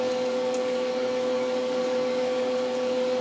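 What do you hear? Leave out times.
Steady electrical hum from the Emco Compact 5 CNC lathe's stepper motor drives, holding the auto tool-changer turret still.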